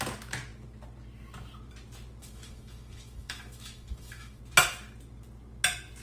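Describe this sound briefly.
Metal spoon clinking against a ceramic baking dish while scooping cold pulled pork: a few short, separate clinks.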